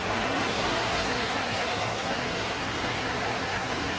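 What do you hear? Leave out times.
Steady rushing hiss of a severe thunderstorm's heavy rain and strong wind.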